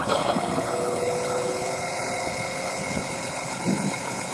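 A small electric oil extractor pump switches on abruptly right at the start and runs with a steady whine, drawing engine oil out of a lawn mower's crankcase through a tube in the dipstick fill tube.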